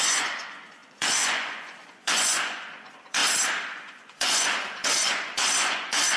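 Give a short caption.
About fifteen hammer blows on an aluminum plate brazed with HTS-735-II rod and clamped in a vise, each a sharp metallic strike that rings and dies away.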